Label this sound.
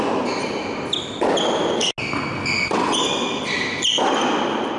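tennis ball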